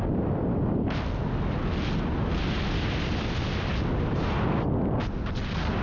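Wind rushing over a helmet-mounted camera's microphone in skydiving freefall: a loud, continuous buffeting roar.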